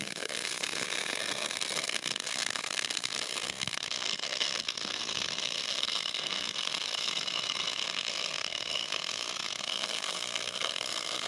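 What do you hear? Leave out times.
Electric arc welding on steel.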